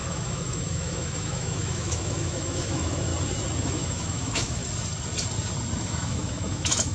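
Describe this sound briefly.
Steady low rumble of an engine idling.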